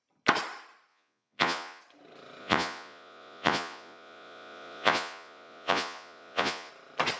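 Senco SN70 pneumatic framing nailer firing 16-penny nails into wood: eight sharp shots about a second apart, coming quicker near the end. About one and a half seconds in, the Emglo twin-tank electric air compressor starts and runs steadily under the shots, refilling as the nailer draws air.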